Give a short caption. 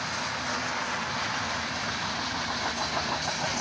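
Loaded coal hopper cars rolling past at close range: a steady, continuous noise of steel wheels running on the rails.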